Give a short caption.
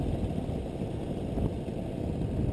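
Paramotor engine and propeller running in flight, mixed with heavy wind buffeting on the microphone.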